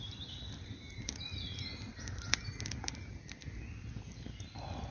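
Woodland ambience: small birds calling faintly over a low steady rumble, with a few sharp clicks about two to three seconds in.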